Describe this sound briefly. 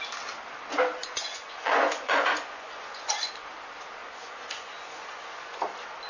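Small glass paint jars and a wooden-handled brush clinking and knocking as they are handled and set down on a table: a few sharp, separate clinks, some briefly ringing.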